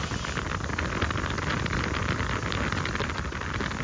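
Bench grinder's wire wheel running steadily against a rusty steel club hammer head, a continuous rasping hiss as it scours rust off the metal.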